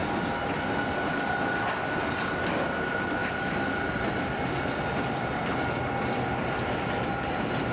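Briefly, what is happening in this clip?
Several Southern Pacific diesel-electric freight locomotives rolling slowly past, their engines running steadily with a high whine. Wheels click over the rail joints.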